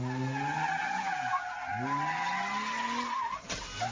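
Jeep engine being revved hard, its pitch dropping and then climbing again, while the tyres squeal steadily on pavement as it is thrown around in tight turns. A single sharp knock comes near the end.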